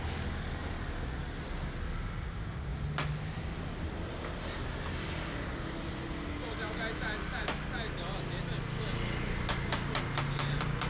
Zhengyi Rd., Guanxi Township - Cut pineapple
At the corner of the road, Traffic sound, Fruit shop, Cut pineapple
Guanxi Township, Hsinchu County, Taiwan, 25 July 2017, ~07:00